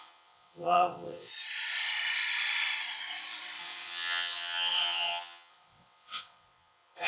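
Bottom feeder bowl gouge cutting into the face of a spinning wood blank on a lathe: a steady scraping hiss of shavings coming off for about four seconds, over a faint motor hum, stopping abruptly as the tool is withdrawn. It is a slow, clean entry cut with no catches. Near the end come a click and two short scuffs.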